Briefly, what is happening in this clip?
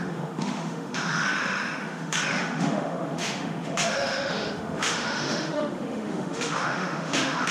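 Combat lightsaber duel: a steady electric hum with whooshing swings and frequent sharp clashes as the two blades strike each other, echoing off bare concrete walls.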